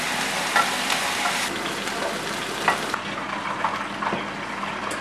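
Broccoli and cauliflower sizzling as they are stir-fried in a nonstick pan: a steady frying hiss with a few light knocks, thinning a little about three seconds in.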